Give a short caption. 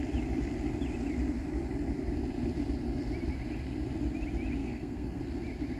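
Steady low outdoor rumble.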